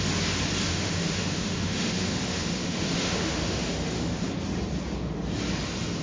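Steady hiss of food cooking in a pan on a gas stove as it is stirred, over a low hum; the hiss thins out briefly about four to five seconds in.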